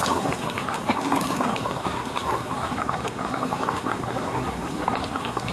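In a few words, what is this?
boiling pot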